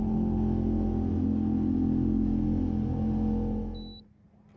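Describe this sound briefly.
Jet boat's engine running at speed, with water and wind rushing past the hull.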